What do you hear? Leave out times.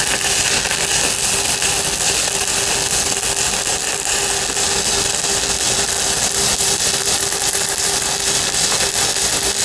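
Shielded metal arc (stick) welding arc burning a Böhler Fox EV 50 low-hydrogen electrode at 120 amps, with a steady crackling sizzle.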